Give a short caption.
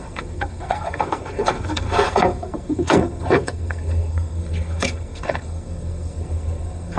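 Hands fitting a pleated air filter element and its bent-wire retainer clip onto a small generator's carburettor: irregular metal clicks and taps with short bursts of rustling handling noise.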